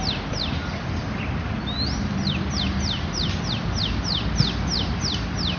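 A bird calling a long series of quick, high whistled notes, each falling in pitch, about three a second, with a short pause about a second in, over a steady low background rumble.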